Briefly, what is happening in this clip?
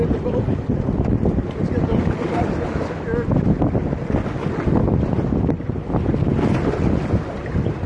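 Wind buffeting the microphone over sea water splashing and slapping around an inflatable boat as swimmers are pulled aboard, with voices calling out now and then.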